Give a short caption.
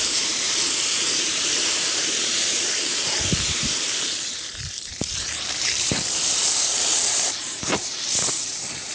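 Garden hose spraying water onto a window air conditioner's fan and coils.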